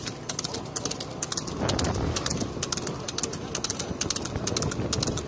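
A buffalo-drawn racing buggy on the move: a quick, uneven clatter of knocks, about four or five a second, from hooves and the cart. A rush of wind and road noise swells about one and a half seconds in.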